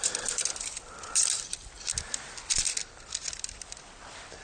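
Shock-corded tent pole sections clacking together as the pole is unfolded and assembled. A few sharp clicks, the loudest about three seconds in, with light rattling and rustling between.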